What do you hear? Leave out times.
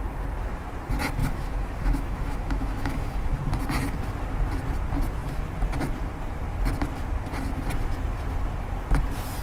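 Sharpie pen writing script on lined notebook paper: a quiet, irregular scratching of the tip across the page in short strokes, with a sharper stroke now and then.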